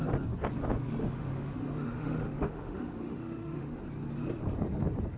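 A motor engine running steadily, with a few sharp knocks over it.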